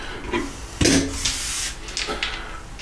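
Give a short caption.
Dice and casino chips being handled on a felt craps table.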